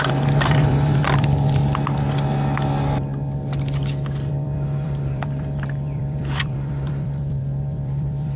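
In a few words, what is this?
fish handling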